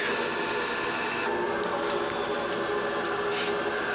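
Steady electrical hum made of several even tones, from the solar power system's equipment in the room, with a couple of faint brief rustles.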